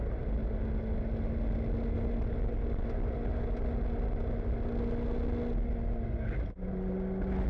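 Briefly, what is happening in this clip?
Lotus race car's engine under load, heard from inside the cockpit.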